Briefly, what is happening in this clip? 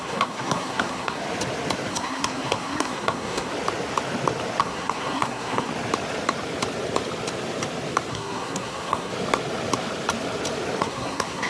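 Stream water running steadily.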